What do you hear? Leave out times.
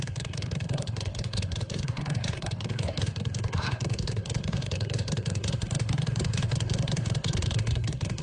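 Harley-Davidson V-twin engine running, with the throttle opened into a few swells of revving.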